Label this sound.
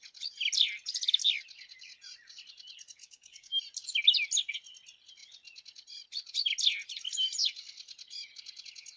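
bird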